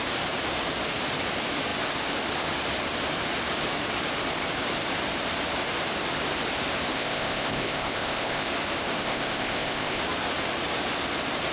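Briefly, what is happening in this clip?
Jōren Falls, a tall, full waterfall, pouring into its plunge pool: a steady, loud rush of falling water that never changes.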